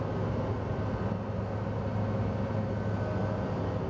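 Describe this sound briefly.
Fuchs MHL340 material handler's diesel engine running steadily under hydraulic load, with a steady hydraulic pump whine, as the boom and elevating cab are worked.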